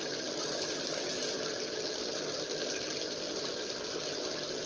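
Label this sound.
water tap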